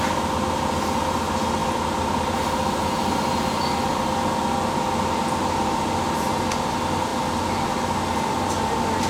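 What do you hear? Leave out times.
Stationary electric train car's auxiliary equipment humming steadily, with a thin steady whine over a low rumble while the train stands at the platform.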